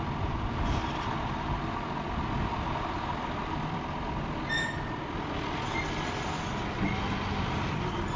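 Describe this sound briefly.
John Deere 6155R tractor's 6.8-litre six-cylinder diesel engine running steadily, with a constant whine over the engine note and a few faint short chirps.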